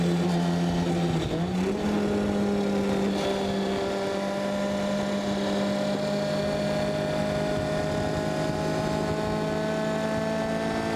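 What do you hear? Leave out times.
Seven-style club race car's engine at high revs, heard on board.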